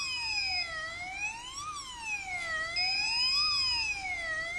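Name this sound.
alarm siren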